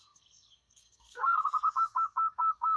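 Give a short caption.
Zebra dove calling in four bursts of quick staccato coos.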